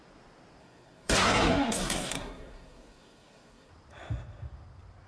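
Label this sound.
rifle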